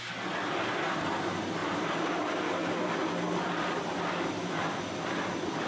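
Water jet from a spray wand rinsing a screen-printing screen in a washout booth, washing off the degreaser and haze remover: a loud, steady hiss that starts abruptly and swells and eases as the spray sweeps back and forth across the mesh.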